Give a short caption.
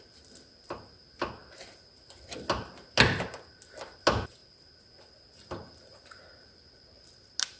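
Scattered light knocks and taps of a windshield and its rubber gasket being worked into the body opening with a hook tool and rope. The knocks come irregularly.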